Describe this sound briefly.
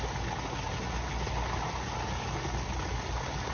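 Steady splashing of water pouring from an inflow pipe into a koi pond, with a low, even hum underneath.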